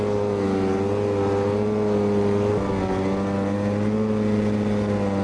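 1995 Polaris Indy Trail 500 snowmobile's two-stroke twin engine running at a steady speed while riding across snow, with a brief dip about two and a half seconds in. Its carburettors, the rider says, need to be tuned.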